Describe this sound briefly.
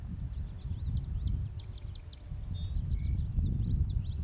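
Wind buffeting the microphone with birds chirping over an open meadow.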